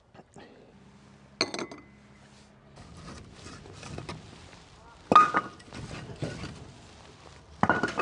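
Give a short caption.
Split hardwood firewood logs knocking against each other as they are pulled off a woodpile and gathered by hand.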